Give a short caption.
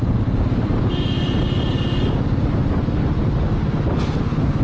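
Royal Enfield Meteor 350's single-cylinder engine running steadily while riding, under heavy wind rumble on the microphone.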